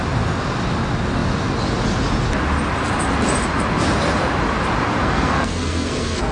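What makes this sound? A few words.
ambient noise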